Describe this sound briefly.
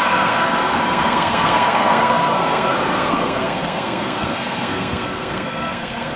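Airbus A321neo's twin Pratt & Whitney PW1100G geared turbofans running at taxi power: a steady jet whine and hiss.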